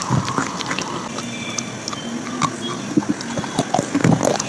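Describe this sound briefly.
Pieces of dry clay being bitten and chewed close up.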